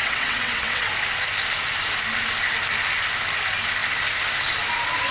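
Raw chicken pieces sizzling in hot oil with ginger-garlic paste in a steel pot: a steady frying hiss.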